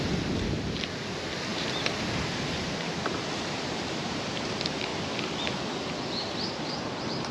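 A cat eating dry kibble from a plastic bowl, with scattered crisp crunches over a steady outdoor hiss. A quick series of short high bird chirps comes in near the end.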